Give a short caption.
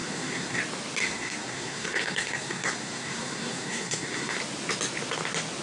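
A cat crunching dry kibble: irregular sharp crunches, often in quick clusters of several.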